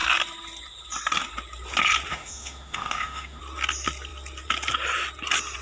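Bamboo shoot being peeled by hand: its tough outer sheaths crunch, tear and snap in irregular cracks, the loudest about one and a half seconds in.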